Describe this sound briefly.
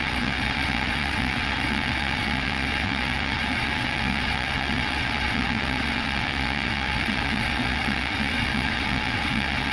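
CNC router's spindle running steadily with the machine's motors as it drills holes in a copper-clad circuit board: a constant machine whine and hum.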